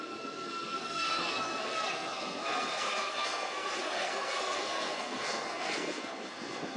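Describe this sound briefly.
Boeing 737 MAX 8's CFM LEAP-1B turbofans at takeoff thrust on the takeoff roll.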